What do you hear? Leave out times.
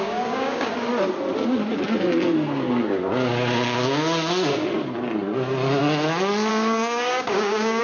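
Hyundai i20 WRC rally car's turbocharged 1.6-litre four-cylinder engine revving hard up and down as the car slides, with tyres squealing.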